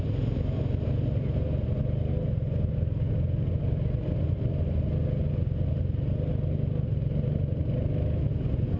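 Snorkeled ATV engine running steadily under the rider as it crosses shallow muddy water, a low, even drone with no pauses.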